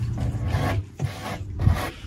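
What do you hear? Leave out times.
Hand sanding a plywood panel's edge.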